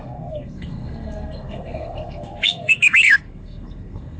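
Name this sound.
bulbul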